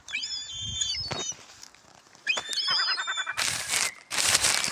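Herring gulls calling, with a few short, high calls in the first half, then a loud rustling noise through the second half.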